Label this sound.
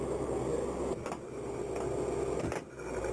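CNC machine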